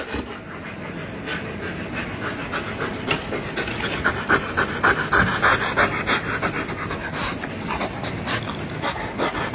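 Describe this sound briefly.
Husky panting hard with its mouth open, a quick run of breaths.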